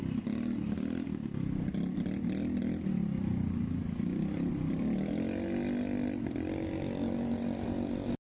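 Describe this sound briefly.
Small motorbike engine running while riding, its pitch rising and falling with the throttle over a steady low rumble.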